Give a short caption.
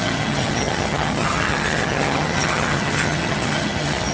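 Freight train's container cars rolling past close by: a steady rumble of steel wheels on rail.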